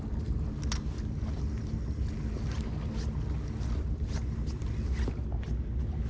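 Wind rumbling steadily on the microphone over the wash of the sea, with a few short, light clicks scattered through.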